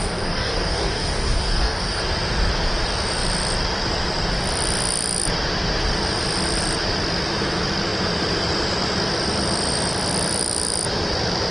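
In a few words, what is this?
jet engine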